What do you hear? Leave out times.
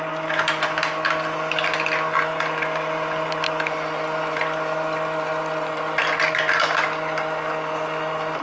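Small battery-powered water pump in a toy kitchen sink's faucet running with a steady hum.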